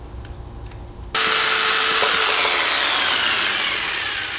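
Corded electric jigsaw starting abruptly with a loud high whine. The whine holds steady briefly, then falls steadily in pitch and fades as the motor winds down.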